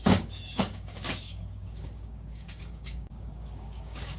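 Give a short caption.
Plastic stretch wrap being handled and pulled off a pallet.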